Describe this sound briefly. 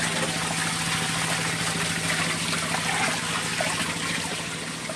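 Water running steadily, a continuous even rush with no break.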